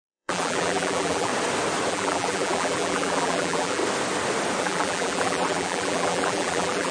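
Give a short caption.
Water pouring from a large outlet pipe and splashing down onto rocks into a shallow stream pool.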